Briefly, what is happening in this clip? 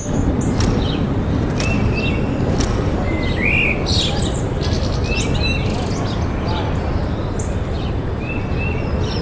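Park ambience: a steady low background hum with songbirds chirping and calling again and again, short chirps and a few rising whistles.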